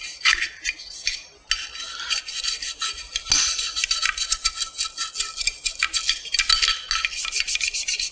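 Stiff cleaning brush scrubbing the inside of an AR-15 upper receiver in quick, scratchy strokes, with a few clicks and one sharp knock about three seconds in.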